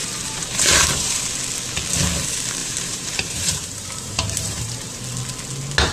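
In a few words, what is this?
stir-frying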